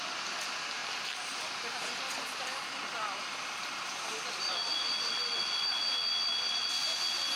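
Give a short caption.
Busy bus-stop street noise with a Karosa B 961 articulated city bus's diesel engine running close by.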